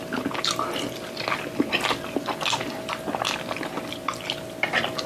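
Close-miked eating: chewing and biting meat off the bone, with irregular wet smacks and clicks several times a second.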